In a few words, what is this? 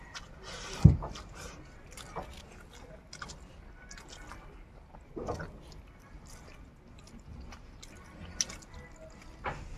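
rooster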